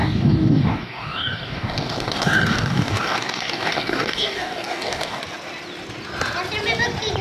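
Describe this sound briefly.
Pigeons in a yard: short rising bird calls go on throughout.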